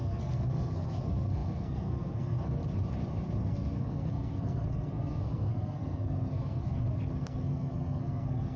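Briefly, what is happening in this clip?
Interior running noise of a Siemens-Duewag U2 light-rail car under way: a steady low rumble of wheels on the track.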